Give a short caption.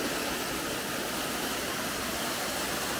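Small waterfall.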